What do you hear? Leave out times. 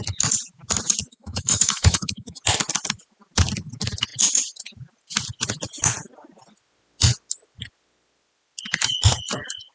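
Typing on a computer keyboard.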